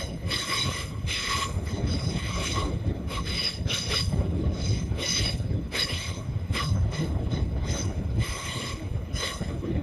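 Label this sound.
train wheels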